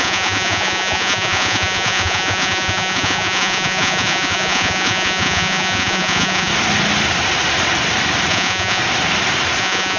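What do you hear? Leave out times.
Steady rain falling on banana leaves, an even hiss.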